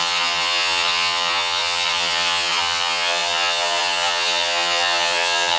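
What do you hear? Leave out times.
Ryobi cordless drill boring 1-inch holes through a wooden board with a spade bit, a high motor whine that dips in pitch over the noise of the bit cutting.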